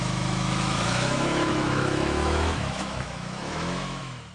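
Motorcycle engine running as the bike pulls away and rides off, its pitch shifting up and down from about two seconds in. It fades near the end and then cuts off abruptly.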